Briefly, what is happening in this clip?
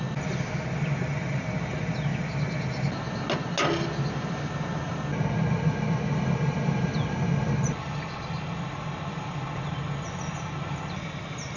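Camp-kitchen sounds at a portable gas stove.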